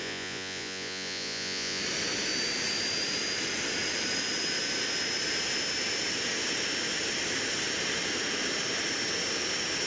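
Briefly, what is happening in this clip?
Rolls-Royce Spey turbofan engines of a Hawker Siddeley Nimrod running on the ground: a steady jet rush with a high turbine whine.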